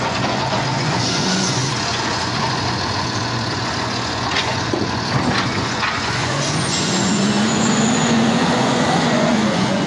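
Side-loader garbage truck's diesel engine running close by, its pitch and loudness rising over the last few seconds as the truck pulls forward.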